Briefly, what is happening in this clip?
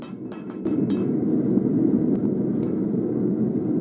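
Hand hammer forging a red-hot knife blade made from a steel file on an anvil.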